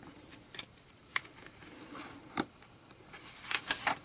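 Cardboard trading cards being handled: a few faint clicks and taps of card stock, then a short rustle of a card sliding off the stack near the end.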